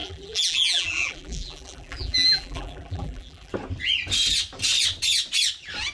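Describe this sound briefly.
Indian ringneck parakeets squawking.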